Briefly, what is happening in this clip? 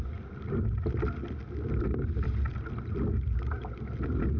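Coxed four-oar rowing boat under way.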